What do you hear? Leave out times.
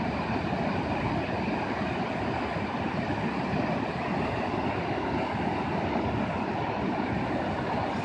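River water pouring over a low waterfall and rapids: a steady, unbroken rushing of whitewater.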